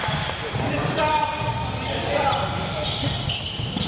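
A basketball being dribbled on a hardwood gym floor, its repeated bounces echoing in the large hall under the voices of players and spectators.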